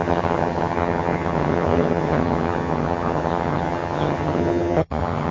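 Low, steady rumble of a New York City subway train running away on open-air track, with a few faint bird chirps above it. The sound drops out for an instant about four and a half seconds in, then the rumble carries on a little quieter.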